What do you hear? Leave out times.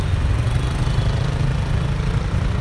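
Busy city street traffic heard from a moving vehicle: a steady low rumble of motorbike and car engines and road noise.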